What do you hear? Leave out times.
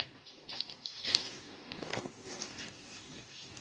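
Paper rustling and being handled, with scattered light clicks and crinkles.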